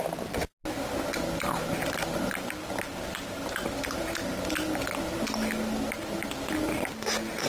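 Light, irregular clicks and taps, two or three a second: a plastic Littlest Pet Shop figure tapped against plastic toy food to act out eating.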